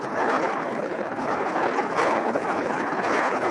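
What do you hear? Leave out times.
Heavy storm surf breaking on rocks: a loud, continuous rush of crashing waves and foam, mixed with strong wind buffeting the microphone.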